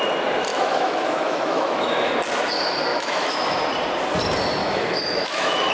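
Badminton rally on an indoor court: several sharp racket-on-shuttlecock hits a second or two apart, with short high squeaks of sports shoes on the hall floor, all echoing in a large sports hall.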